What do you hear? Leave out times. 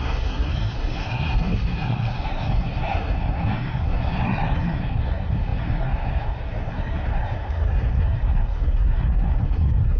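Fairchild Dornier 328JET's twin turbofan engines on approach and landing.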